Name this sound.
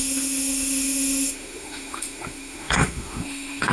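circuit board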